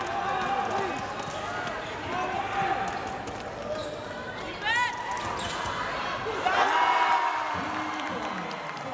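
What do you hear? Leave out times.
Basketball game on an indoor court: ball bouncing and spectators talking.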